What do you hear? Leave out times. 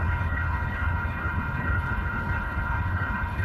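SMART diesel multiple-unit train approaching from a distance.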